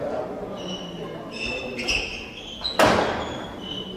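Sports shoes squeaking on a hall court floor, and about three seconds in a single sharp crack of a badminton racket hitting a shuttlecock, echoing around the large hall.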